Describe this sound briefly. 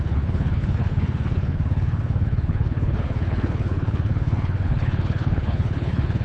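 Motorcycle running steadily while being ridden, with a constant low rumble of engine and road noise.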